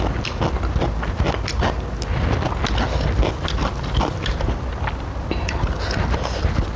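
Eating sounds: crisp, irregular crunching and chewing of raw leafy greens, with leaves crackling and snapping as they are torn by hand. One sharper snap comes near the end.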